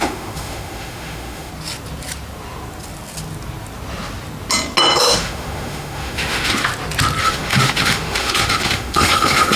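A metal utensil clanks with a ringing note against a pan about halfway through. Then comes a run of quick scraping and clattering strokes as a spatula stirs in the pan.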